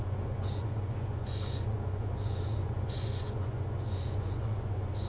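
Marker pen drawing lines on a paper diagram: about six short strokes, each a brief scratch of the tip, over a steady low hum.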